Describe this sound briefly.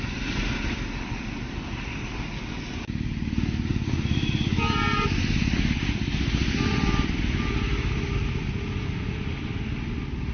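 Busy street traffic with motorcycles and cars running past, and several short horn honks scattered through it.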